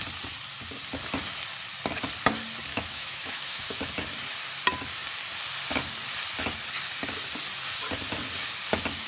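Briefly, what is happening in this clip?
Chopped onions, green chillies and ginger-garlic paste frying in desi ghee in a kadhai, stirred with a steel spoon.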